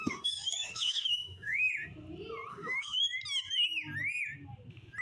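Parakeets calling: repeated high, whistled chirps that arch up and down in pitch, several overlapping near the start, then coming about every half second.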